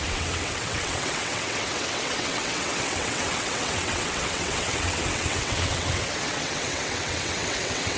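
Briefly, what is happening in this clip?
Waterfall cascading over rock ledges, a steady rushing of water.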